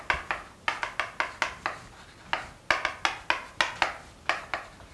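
Chalk writing on a chalkboard: a run of quick taps and short scratching strokes, with a brief pause in the middle.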